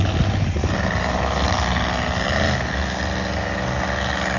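Monster truck engines running loud and steady on a muddy dirt track, a low rumble with a steady high whine over it, starting abruptly at the beginning.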